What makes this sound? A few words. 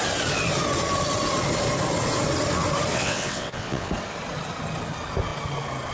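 table saw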